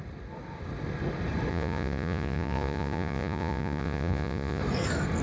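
Road vehicle on the move: a steady low rumble of engine and road noise, growing louder over the first couple of seconds.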